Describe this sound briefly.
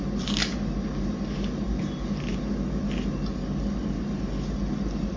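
A steady low machine hum.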